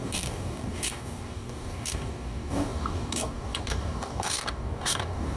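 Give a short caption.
Hand ratchet clicking as it tightens the bolts of an A/C compressor and power steering bracket on a small-block Chevy V8: scattered short runs of clicks.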